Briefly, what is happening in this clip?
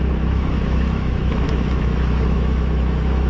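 Honda scooter's small engine running as it rides over a rough dirt and gravel track, with steady road noise.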